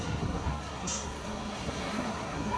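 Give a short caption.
Seagrave fire engine's diesel engine running in low, steady tones as the rig rolls forward out of its bay.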